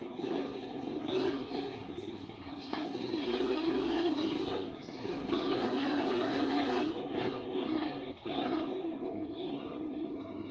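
A motor vehicle engine running, loud and steady, cutting off suddenly near the end.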